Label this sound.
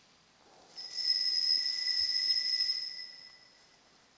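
bell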